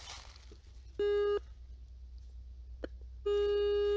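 Metal detector giving two steady beeps on a buried target as the coil sweeps over it, the second one longer.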